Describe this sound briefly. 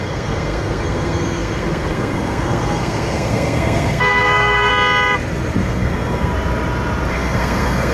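Farm tractors driving past in a protest convoy, engines running, with horns honked in protest.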